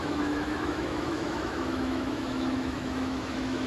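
Steady, loud ambience of an indoor water park pool: a wash of water and crowd noise under a constant low mechanical hum.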